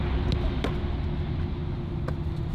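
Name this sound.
football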